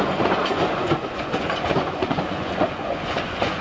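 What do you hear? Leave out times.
A steam-hauled rake of passenger coaches rolling past close by, the wheels clattering over the rail joints.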